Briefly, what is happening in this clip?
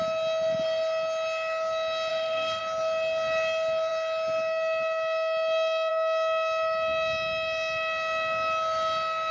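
Federal Signal Thunderbeam 12-port civil defense siren sounding a steady, unwavering tone at full speed. Wind gusts rumble on the microphone underneath.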